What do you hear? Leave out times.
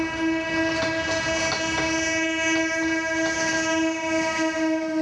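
Passenger train coaches rushing past at speed, wheels clattering over the rail joints.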